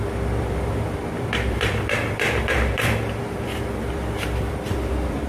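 Knife cutting a soft, spongy dhokla into pieces on a paper plate, the blade tapping down onto the plate in a quick run of about six sharp clicks between one and a half and three seconds in, with a few fainter taps after.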